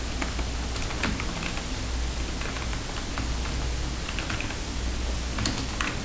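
Computer keyboard typing: irregular, uneven key clicks over a low steady hum.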